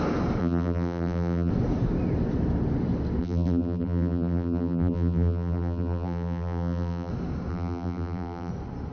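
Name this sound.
car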